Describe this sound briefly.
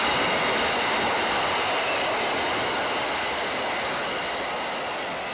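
Freight train's container flat wagons rolling past on the rails: a loud, steady rolling noise with a thin, high, steady whine from the wheels.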